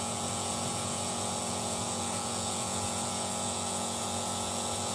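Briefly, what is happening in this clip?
Steady machine whine and hum with a constant hiss of air, unchanging throughout, from an engine carbon-cleaning setup at work, its hanging cleaner canister driven by compressed air.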